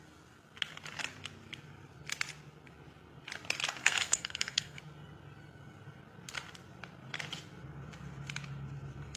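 A foil instant-coffee sachet being handled and crinkled by hand: sharp rustles and crackles, densest about three to four seconds in, with a few more later. Beneath it runs the low hum of the switched-on electric kettle heating, which grows a little louder in the second half.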